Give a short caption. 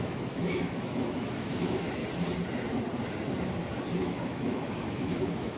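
Seibu 30000 series electric commuter train passing through a station without stopping.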